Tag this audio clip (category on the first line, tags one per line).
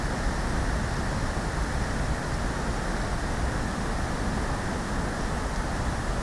Soundscapes > Nature
soundscape
artistic-intervention
nature
phenological-recording
raspberry-pi
sound-installation
natural-soundscape
field-recording
weather-data
alice-holt-forest
modified-soundscape
data-to-sound
Dendrophone